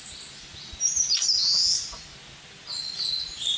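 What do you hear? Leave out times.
Small paper cutouts and a thin plastic-coated sheet rustling and crinkling in short bursts as metal tweezers pick up and press them into place, with several sharp tweezer clicks.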